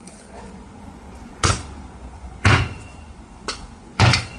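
Basketball thudding several times as it is bounced and thrown at a small hoop, the loudest hit about two and a half seconds in. A short ringing tone follows two of the hits, as of the ball striking the metal rim.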